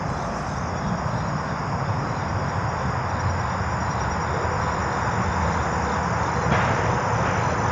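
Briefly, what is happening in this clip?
Crickets trilling steadily in a high, pulsing chorus.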